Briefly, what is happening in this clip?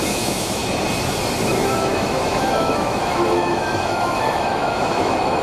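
Keisei 3700-series electric train with a Toyo GTO-VVVF inverter starting to pull away: steady rumble while it stands.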